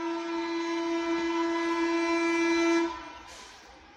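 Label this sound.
train horn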